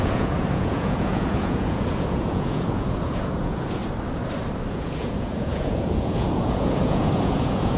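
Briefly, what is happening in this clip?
Sea waves breaking and washing up on the beach, with wind rumbling on the microphone.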